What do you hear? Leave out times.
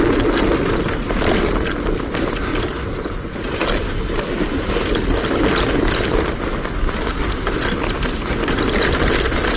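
Steady wind and rolling noise with frequent small clicks and rattles, as of a bicycle ridden over a rough track.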